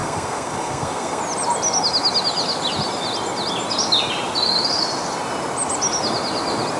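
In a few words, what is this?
bird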